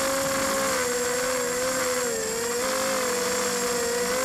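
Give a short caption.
Quadcopter's electric motors and propellers whining in flight, heard up close from a camera mounted on the frame.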